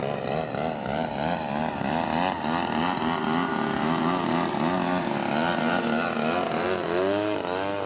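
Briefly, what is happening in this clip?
Engine and propeller of a giant-scale 89-inch Slick radio-control aerobatic plane in flight.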